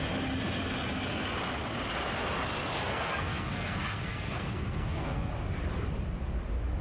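Airbus A340's four jet engines at takeoff thrust as the airliner rolls past and lifts off: a broad rushing jet noise that is brightest about two to three seconds in, then gives way to a deeper rumble as it climbs away.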